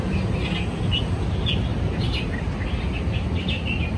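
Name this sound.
birds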